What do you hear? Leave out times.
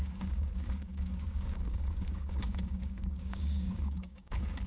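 Steady low rumble of riding along a gravel woodland track, wind and ground noise buffeting a handlebar-mounted action camera.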